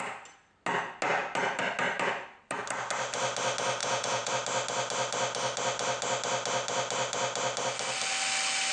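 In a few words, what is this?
hammer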